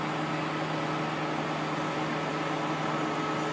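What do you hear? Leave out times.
Diesel semi truck running steadily while it unloads hay bales with its tilting bed.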